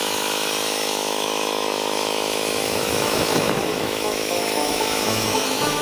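Cub Cadet 149 garden tractor's single-cylinder Kohler engine running steadily as the tractor drives, its pitch wavering briefly about halfway through.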